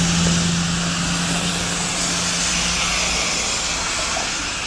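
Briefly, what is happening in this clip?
Road traffic on wet asphalt: a steady hiss of tyres on the wet road.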